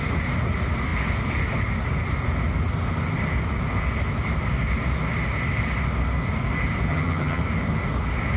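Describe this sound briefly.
Shinkansen Nozomi at speed, heard from inside the carriage: a steady low rumble of wheels on track with a constant hiss of air and running noise.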